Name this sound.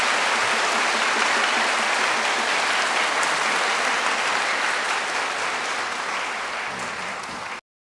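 audience applause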